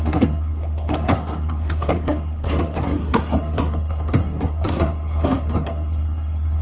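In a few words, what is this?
window regulator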